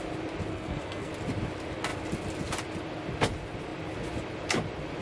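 A few sharp clicks and taps as wiring and ceiling parts are handled overhead, over a steady rushing background noise with a faint low hum.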